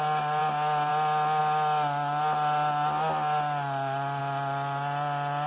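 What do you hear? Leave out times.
Procraft GS52T two-stroke petrol chainsaw running at high revs while cutting through a thick log. Its engine note dips and wavers several times as the chain is loaded in the wood.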